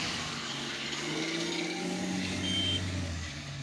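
Loaded BelAZ mining dump truck driving past close by, its big diesel engine pulling under load; the engine note climbs a little and is loudest about three seconds in, then eases off.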